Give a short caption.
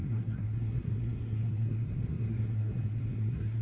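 Steady low rumble of a Boeing 777-300ER's engines and airflow heard inside the passenger cabin during the descent to landing.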